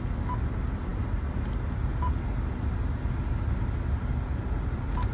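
Three short, single-pitched beeps from a Joying Android car head unit as its touchscreen is tapped, spaced about two and three seconds apart. Under them, the car's steady low rumble.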